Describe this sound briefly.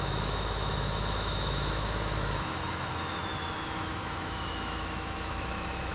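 Diesel engine of heavy earthmoving machinery running steadily.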